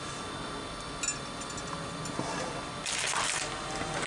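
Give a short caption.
Small clicks and scrapes of lock wire being handled and bent around a brake rotor bolt.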